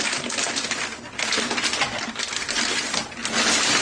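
Clear plastic bag crinkling and rustling as a rack-mount unit is pulled out of it, with a short lull a little over a second in.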